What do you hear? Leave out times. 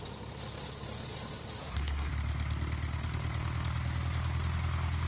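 Light aircraft's propeller engine starting, heard from inside the cockpit.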